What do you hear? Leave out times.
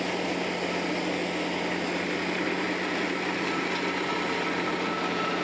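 Fendt 718 tractor engine running steadily under load, driving a PTO-powered slurry mixer at working speed, with a steady whine over the engine note.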